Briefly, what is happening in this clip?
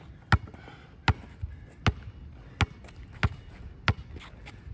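A basketball being dribbled on an asphalt court.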